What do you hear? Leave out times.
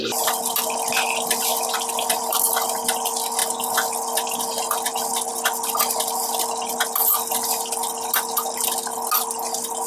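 Meatballs being set one by one with metal tongs into simmering gravy in a cast-iron skillet: scattered soft wet plops and light clicks of the tongs against a stainless steel bowl, at irregular intervals over a faint steady hum.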